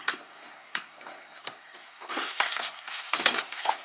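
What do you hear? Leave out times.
Packaging being handled: scattered small clicks and knocks.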